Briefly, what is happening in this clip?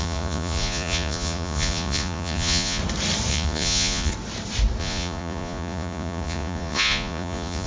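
Light rustling and tapping of a feather-wand cat toy swished over a wooden floor.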